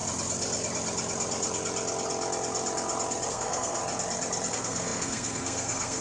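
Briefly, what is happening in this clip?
Threshing machine running steadily, its blower driving chopped straw and dust out through the curved discharge spout: a constant mechanical drone with a high hiss of rushing air and chaff.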